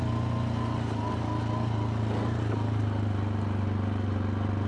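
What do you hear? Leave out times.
ATV engine running steadily as the quad rides along a gravel road, with a thin high whine over the engine note.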